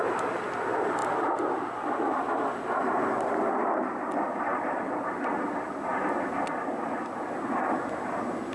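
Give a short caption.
F-16 fighter jet flying past.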